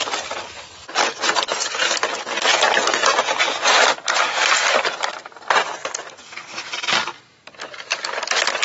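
Plastic blister packaging and cardboard backing crinkling and crackling as a toy pack is pulled open by hand, in several bouts of crackle that stop abruptly near the end.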